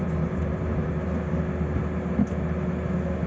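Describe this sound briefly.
Tata Hitachi crawler excavator's diesel engine running steadily under load while it digs, with a steady whine over the engine drone.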